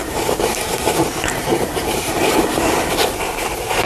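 Graphite pencil scribbling loops on acrylic-painted paper: a quiet, irregular scratching with small clicks.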